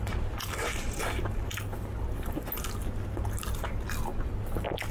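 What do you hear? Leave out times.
Close-miked biting and chewing of lamb sausage in its intestine casing: a dense run of short wet clicks and snaps, over a steady low hum.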